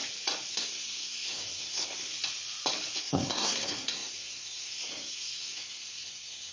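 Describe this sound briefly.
Chopped onions and green capsicum sizzling in oil in a metal kadai, stirred with a perforated metal ladle that scrapes and taps against the pan.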